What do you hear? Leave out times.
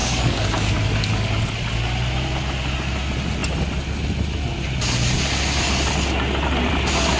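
Heavy diesel engine of earthmoving machinery running steadily, with a low, even engine note.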